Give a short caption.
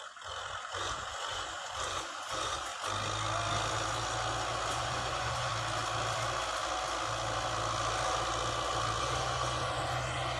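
Kubota M6040 tractor's diesel engine running steadily under load as it drives a rear rotary tiller through dry field soil.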